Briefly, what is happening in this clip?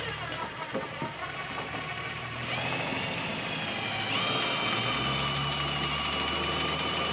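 A hammer striking a steel punch to drive out a Jeep Cherokee XJ door hinge pin.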